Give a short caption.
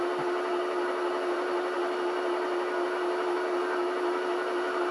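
NGF-110 desktop milling machine running steadily with an electric-motor hum, driving a slotting head that cuts the internal teeth of a steel coupling.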